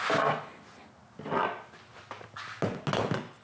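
Tools being picked up and set down on a work surface: three dull knocks and rustles, spaced a second or so apart.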